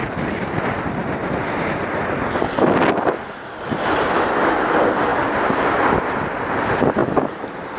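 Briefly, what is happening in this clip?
Wind rushing over a bicycle-mounted camera's microphone while riding in traffic, mixed with road and engine noise from vehicles alongside.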